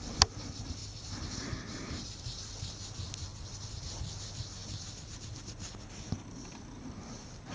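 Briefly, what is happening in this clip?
Cotton swab rubbing and scrubbing over a laptop processor to clean off old thermal paste: a steady soft scratchy hiss.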